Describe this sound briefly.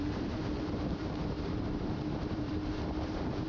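Ski-Doo Renegade Adrenaline snowmobile engine running at a steady, unchanging pitch, with wind noise and track and snow rush under it.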